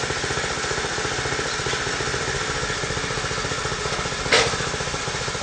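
Frontier OS23 portable bandsaw mill running steadily, its engine pulsing evenly under a hiss of the band blade cutting through a log. A single sharp knock sounds near the end.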